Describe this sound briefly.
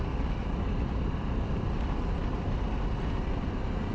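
BMW G310GS's single-cylinder engine running steadily on the move, mixed with wind and road noise as the tyres roll over cobblestones.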